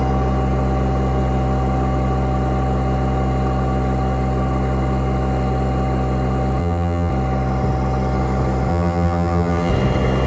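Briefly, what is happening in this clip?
Miller EnPak engine-driven air compressor, hydraulic pump and generator unit running at a steady speed.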